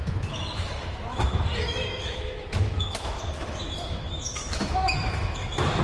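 Badminton doubles rally: sharp racket-on-shuttlecock hits about every second or so, with shoes squeaking on the court mats and thudding footsteps between shots.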